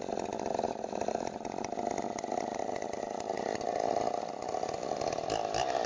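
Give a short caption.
Two-stroke chainsaw engine with a CDI ignition running continuously.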